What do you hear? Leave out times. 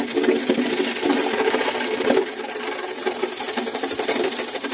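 Small stiff-bristled brush scrubbing the painted sheet-metal casing of an old electric heater in quick back-and-forth strokes.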